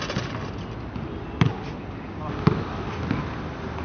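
A basketball hits the hoop with a brief rattle. It then bounces on the hard outdoor court, with two sharp smacks about one and a half seconds in and near three seconds.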